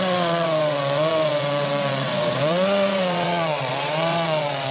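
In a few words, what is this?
chainsaw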